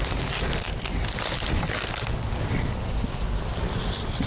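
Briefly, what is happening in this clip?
Hands digging and scraping in the potting soil of a planter to make room for a plant's root ball.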